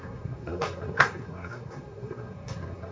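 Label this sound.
playing cards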